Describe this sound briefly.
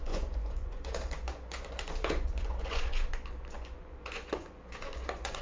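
Stiff clear plastic clamshell packaging being handled and pried open: irregular crackling of the plastic with many sharp clicks.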